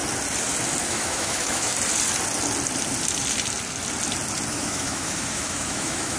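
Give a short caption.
Garden hose spray nozzle spraying water onto a pickup truck's hood and windshield.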